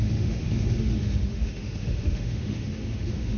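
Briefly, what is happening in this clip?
Toyota Celsior driving on a rain-soaked road, heard from inside the cabin: a steady low road rumble under the hiss of tyres on wet asphalt and rain on the car.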